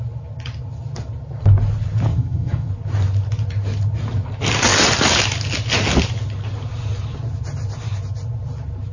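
Cotton clothes being handled and unfolded: a sweatshirt and trousers rustling, with a louder rustle of fabric about four and a half seconds in.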